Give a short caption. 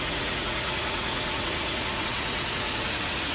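Horizontal band sawmill running, its blade cutting lengthwise through a teak log: a steady mechanical hum under a dense, hissing sawing noise.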